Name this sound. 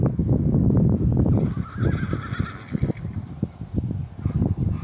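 horse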